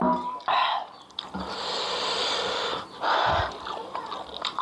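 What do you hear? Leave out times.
Close-up eating sounds: crunchy biting and wet chewing of raw bitter gourd dipped in sambal, with several sharper, louder crunches.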